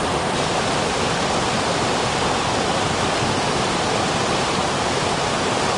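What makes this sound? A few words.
waterfall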